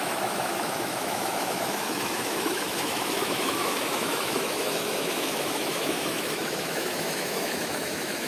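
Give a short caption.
Shallow rocky mountain stream running over small cascades, a steady, even rush of water close by.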